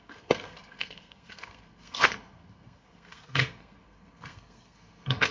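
Paper notebook pages being turned and the notebook handled: a series of short rustles and light knocks, the loudest about one and a half seconds in, with a quick cluster of them near the end.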